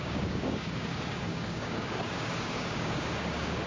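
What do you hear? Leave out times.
Wind buffeting the microphone over the wash of sea water against a concrete breakwater.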